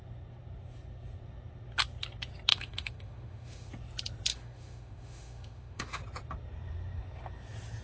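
Scattered small clicks and taps of a gel polish bottle and brush being handled, capped and set down on a table, in a few quick clusters over a low steady hum.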